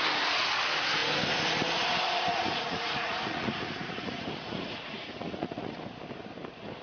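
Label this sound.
car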